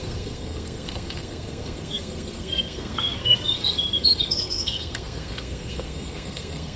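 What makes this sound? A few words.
tailorbird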